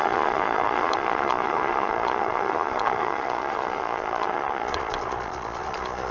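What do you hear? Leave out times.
Steady rushing of wind and tyre-on-road noise, picked up by a small body camera mounted low on a Kingsong S18 electric unicycle while riding along a street.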